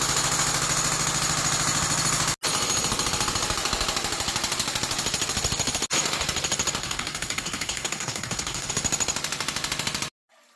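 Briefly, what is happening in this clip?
Jackhammer hammering rapidly and continuously, broken by two short gaps.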